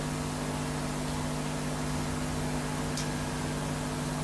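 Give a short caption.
Steady electrical hum with a background hiss in a pause between speakers.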